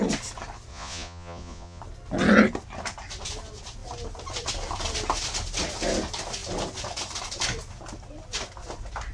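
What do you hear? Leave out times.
Eight-week-old miniature schnauzer puppies playing, with short puppy yips and whines.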